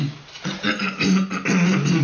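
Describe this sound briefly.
A man's voice making wordless vocal noises.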